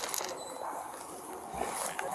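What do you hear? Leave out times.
Metal handcuffs being snapped and ratcheted onto wrists held behind a person's back.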